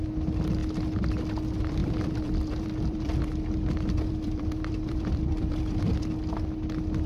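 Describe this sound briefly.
Tofaş Kartal driving slowly over a rough dirt track, heard from inside the cabin. The engine runs under a steady low rumble, and frequent knocks and rattles come from the body and suspension over the bumps.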